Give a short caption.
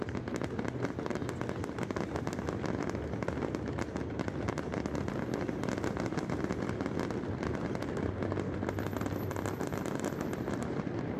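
Fireworks display going off without pause: a dense, unbroken stream of bangs and crackles.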